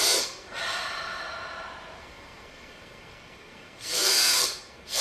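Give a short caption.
Two rounds of cyclic sighing (the physiological sigh): each is two quick, sharp inhales through the nose.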